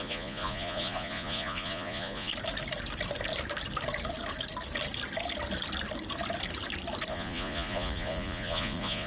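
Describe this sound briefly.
Steady trickling and bubbling of aquarium water, a constant fine crackle that does not change.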